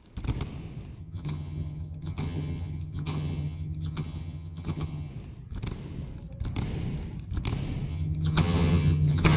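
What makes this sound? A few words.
foot stamping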